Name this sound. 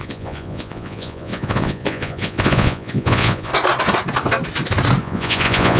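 power tool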